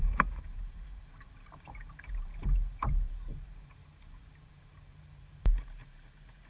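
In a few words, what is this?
boat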